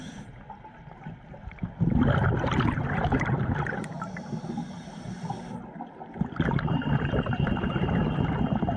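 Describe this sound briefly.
Scuba diver breathing through a regulator underwater.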